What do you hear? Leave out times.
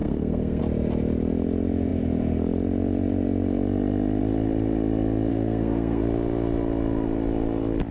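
GY6 scooter engine in a modified Honda Ruckus, running through a Yoshi exhaust while riding. Its pitch falls and climbs again several times as the throttle is rolled off and back on. The exhaust is held by a newly fitted hanger.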